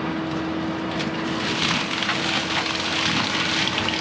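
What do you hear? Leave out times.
Prinoth M450s-1600 skid steer mulcher at work: the carrier's engine and the spinning mulcher drum give a steady drone with a constant hum, and several stretches of crackling and snapping come as the teeth grind through brush and wood.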